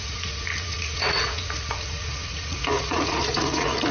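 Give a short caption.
Sliced onions frying in hot oil in an aluminium pressure cooker.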